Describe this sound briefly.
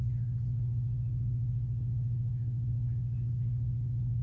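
Steady low hum with nothing else distinct over it.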